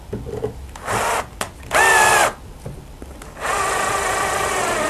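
Cordless drill-driver driving a screw into a small wooden support block. The motor whines in three runs: a short one about a second in, a louder half-second one, then a steady run of about a second and a half near the end.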